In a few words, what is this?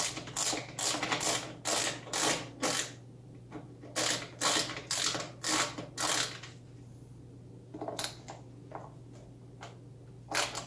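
ratcheting screwdriver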